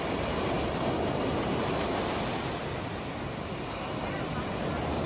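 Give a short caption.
Ocean surf breaking and washing up onto a sandy beach.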